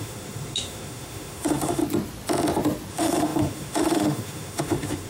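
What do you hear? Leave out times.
Rotary control knob of a Gaggenau steam oven turned to scroll a setting, giving quiet detent clicks: a few single clicks.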